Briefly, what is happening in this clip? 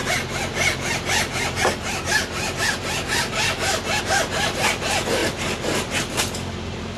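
A windshield cut-out wire sawing back and forth through the urethane bonding the glass to the car body.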